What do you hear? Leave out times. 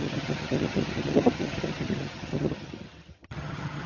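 PVC pipe tubes of a homemade finderscope being handled and slid together by hand: many short, irregular light knocks and rubs of plastic against plastic and the table, over a steady background hum.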